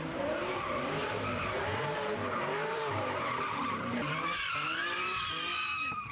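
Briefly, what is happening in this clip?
Cars doing donuts: engines revving up and down over and over in quick rising and falling swells, with tires screeching and skidding on the pavement.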